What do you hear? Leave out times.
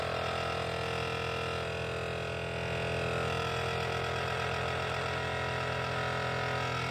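Excavator-mounted vibratory pile hammer driving a steel sheet pile into the ground, with the carrier excavator's diesel engine running under load.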